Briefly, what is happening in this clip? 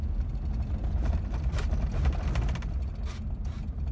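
Chevrolet Silverado pickup driving at about 30 mph in reduced engine power mode, heard from inside the cab: a steady low rumble of engine and road noise with scattered knocks and rattles.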